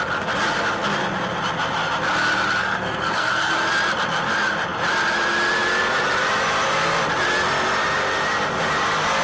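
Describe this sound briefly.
Trans Am Series race car's engine at racing speed, heard from its onboard camera, loud and continuous, its pitch climbing and falling as the driver accelerates and brakes through the corners.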